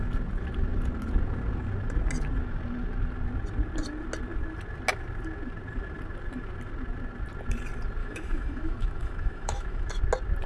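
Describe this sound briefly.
A steady machine hum, a low rumble with a faint high whine above it, runs under scattered sharp clicks and taps of a fork against a plate while someone eats.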